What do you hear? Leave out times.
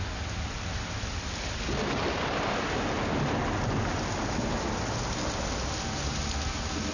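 Thunderstorm: steady rain over a continuous deep rumble.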